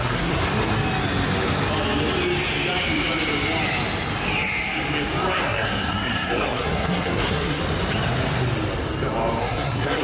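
Small cars' engines revving as they drive around an indoor arena floor, mixed with the noise of a large crowd, all echoing in the hall.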